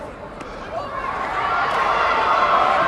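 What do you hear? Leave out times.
Rugby players' voices calling out at a lineout.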